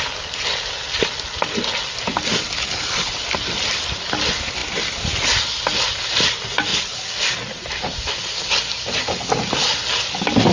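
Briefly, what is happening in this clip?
Chicken, onion and freshly added chopped tomato frying in ghee in an earthenware pot, sizzling steadily while a ladle stirs and scrapes against the clay in irregular clicks and strokes.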